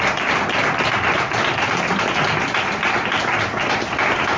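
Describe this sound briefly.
Audience of a few dozen applauding.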